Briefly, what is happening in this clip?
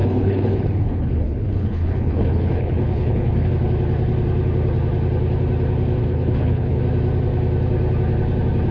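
International truck's engine running while driving, heard from inside the cab.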